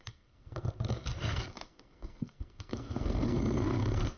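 Box cutter slitting the packing tape along the seam of a cardboard box, the blade and tape scraping over the cardboard. There is a short stretch of scraping about half a second in and a longer, louder one about two and a half seconds in.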